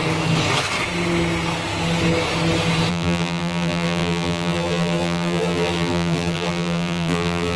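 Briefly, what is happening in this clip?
Hand-held immersion blender running steadily in a steel pot of cooked lentil soup, puréeing the chunks smooth.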